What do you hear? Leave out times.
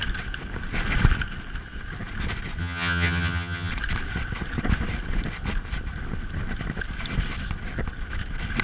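Mountain bike riding fast down a dirt singletrack: tyres rolling on dirt, the bike rattling and knocking over bumps, and wind buffeting the chest-mounted microphone.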